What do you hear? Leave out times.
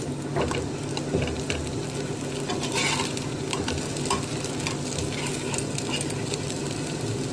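Potato tikkis shallow-frying in oil in a pan: a steady sizzle with scattered sharp crackles and pops.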